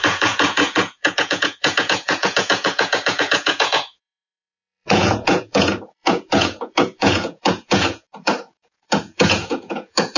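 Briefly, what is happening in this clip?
Hammer blows on the car's bent rear body and frame metal.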